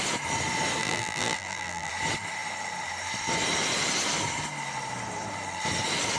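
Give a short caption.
Isuzu Panther engine revved with a Suos 'jet' exhaust tip held over the tailpipe, giving a loud, steady jet-like whistle over the exhaust.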